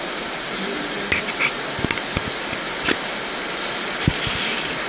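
Steady rushing hiss of the Neglinka underground river flowing in its collector tunnel, broken by about five sharp splashes and knocks of wading steps in the water. The loudest comes nearly two seconds in.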